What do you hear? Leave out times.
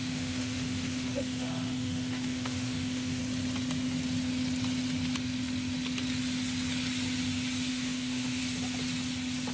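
Pieces of wild boar meat sizzling as they are stir-fried in a wok, with a few light clicks of wooden chopsticks against the pan, over a steady low hum.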